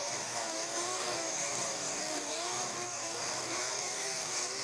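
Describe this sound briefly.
Petrol brushcutter engine running at high revs while cutting long grass.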